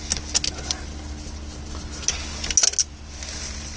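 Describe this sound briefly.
Scattered sharp metallic clicks and taps from a worm-drive hose clamp on a fuel filter's hose being worked and tightened.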